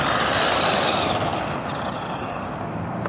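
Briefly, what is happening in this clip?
Electric RC car's motor whining as the car drives over snow on screw-studded tyres.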